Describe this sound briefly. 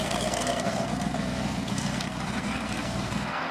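A car engine running steadily at a constant pitch, a loud, low, even drone.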